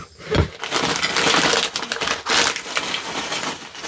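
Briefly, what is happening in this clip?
A few light taps as sandwich halves are set on a plate.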